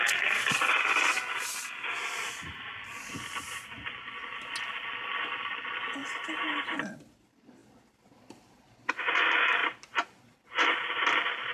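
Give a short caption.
Tinny, narrow-band sound from a McDonald's drive-thru order speaker.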